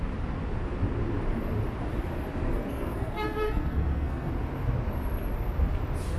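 Busy city street ambience: a steady low traffic rumble, with one short horn toot about halfway through and a brief high hiss later on.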